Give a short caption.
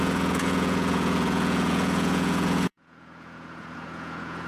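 Mobile Dimension portable sawmill running on its old VW engine, loud and steady, with its circular blades sawing through a cedar log.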